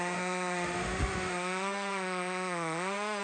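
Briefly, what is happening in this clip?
Modified Echo 2511 top-handle chainsaw's small two-stroke engine held at high, nearly steady revs, the pitch dipping slightly now and then.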